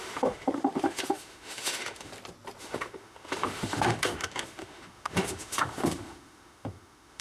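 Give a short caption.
Hands rummaging through bottles, tubes and small objects on a wooden table and in a drawer: irregular clatter, knocks and rattles.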